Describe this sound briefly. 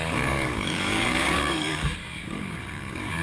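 Dirt bike engine revving up and down as it is ridden.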